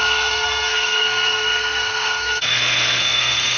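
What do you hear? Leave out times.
Portable band saw (Porter-Cable Portaband) running steadily as it cuts a notch into a metal brake caliper bracket.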